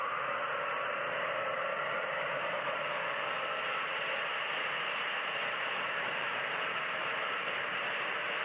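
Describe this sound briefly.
A long string of MTH model tank cars rolling past on the layout's track, giving a steady, even rolling noise that does not change.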